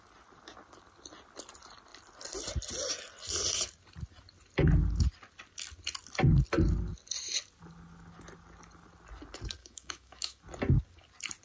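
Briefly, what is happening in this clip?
Close-miked chewing and biting of paratha with paneer curry.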